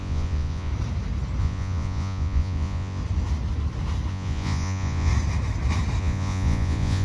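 Freight train's boxcars rolling slowly past: a steady low rumble of steel wheels on the rails. It grows a little brighter and louder in the second half.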